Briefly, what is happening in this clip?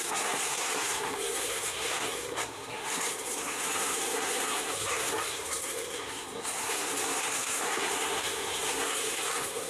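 Upright vacuum cleaner running on a shag rug.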